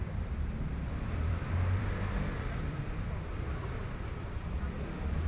ZhongJi Park, Taipei City - Afternoon sitting in the park
Afternoon sitting in the park, Traffic Sound, Sunny weather
Binaural recordings, Please turn up the volume a little
Zoom H4n+ Soundman OKM II